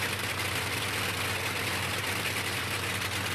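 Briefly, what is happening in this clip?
Bristol Hercules 14-cylinder sleeve-valve radial aero engine running loud and steady on a test stand, its propeller turning.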